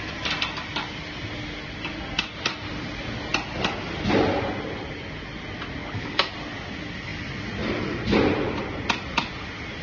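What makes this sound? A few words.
clicks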